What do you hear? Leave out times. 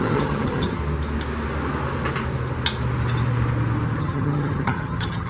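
Metal tools knocking, clinking and scraping against an aluminium pressure-cooker lid in scattered sharp strikes, over a steady low rumble.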